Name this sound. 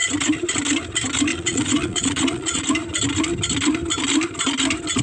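diesel engine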